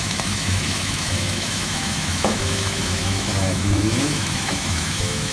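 Long green chilies, garlic, onion and ginger sizzling steadily in hot oil in a nonstick pan, stirred with a wooden spatula.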